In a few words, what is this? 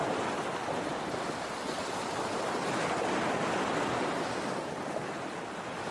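water noise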